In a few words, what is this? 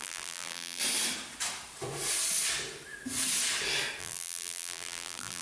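sandpaper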